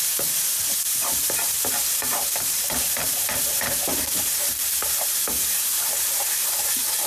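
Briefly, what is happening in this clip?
Minced garlic sizzling in hot oil in a pan, stirred and scraped around with a wooden spatula: a steady high sizzle with many light clicks and scrapes from the spatula on the pan.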